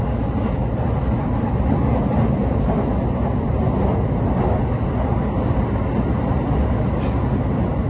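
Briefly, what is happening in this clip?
An E531-series electric train's running noise heard from inside the passenger car.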